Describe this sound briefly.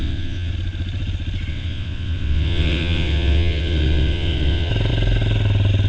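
Honda CRF230's air-cooled single-cylinder four-stroke dirt bike engine running under the rider at steady moderate revs.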